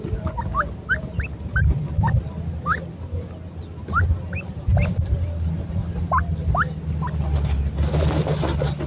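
Grey francolins giving soft, short rising peeps, scattered at about one or two a second, over scuffing and scratching in dry soil as they dust-bathe. About seven and a half seconds in, a rustling hiss lasts around a second.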